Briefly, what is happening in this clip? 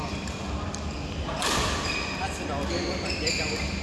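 Badminton doubles rally: sharp racket-on-shuttlecock hits at irregular intervals, with shoes squeaking on the court mat between shots, over a steady hum of the hall.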